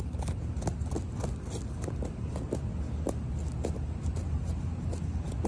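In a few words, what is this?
mulch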